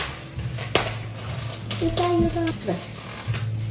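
Plastic wrapping on a block of dry floral foam crinkling as it is handled, with a couple of sharp crackles in the first second. A child's voice speaks briefly about halfway through.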